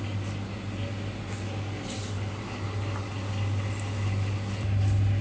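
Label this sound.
freezer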